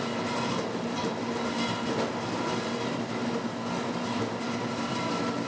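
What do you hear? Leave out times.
A Vincent pulp fluidizer, driven by a 20-horsepower motor, running loud and steady with a rattling churn as it grinds fruit pulp.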